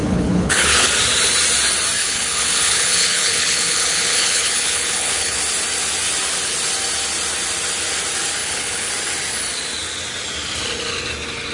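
Dust-extractor vacuum on the joint saw's hose running with a steady airy hiss and a high whine. Near the end the whine falls in pitch as the motor winds down.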